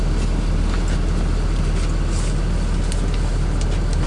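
Steady low drone of an idling engine, with a few faint light clicks of tools being handled.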